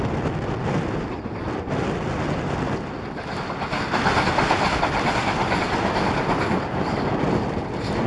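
BR Standard Class 4 2-6-4T steam tank engine 80072 passing with its train of carriages, getting louder from about three and a half seconds in as it goes by close.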